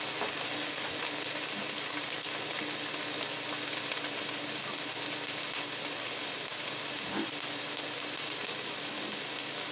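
Diced white onion and red pepper sizzling in hot grease in a frying pan: a steady hiss with a handful of sharp pops of spattering fat around the middle.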